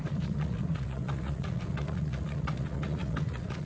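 A runner's footsteps crunching on a gravel path, nearly three evenly spaced steps a second, over a steady low rumble.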